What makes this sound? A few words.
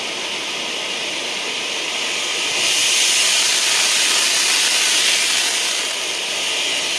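firework fountain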